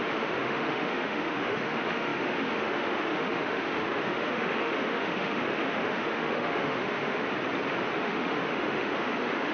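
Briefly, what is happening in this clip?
River water flowing, a steady even rushing noise that doesn't change.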